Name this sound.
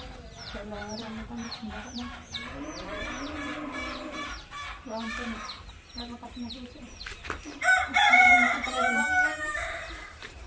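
chicken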